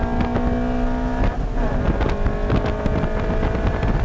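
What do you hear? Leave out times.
2013 Scion FR-S's flat-four engine with an aftermarket header, heard from inside the cabin, running hard near 6,000 rpm at full throttle. Its pitch climbs slowly and drops back briefly several times, over wind and road noise.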